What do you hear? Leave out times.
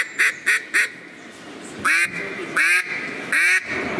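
Hand-blown duck call sounding runs of quacks, some as separate spaced quacks and some as fast rattling chatter, broken by short pauses.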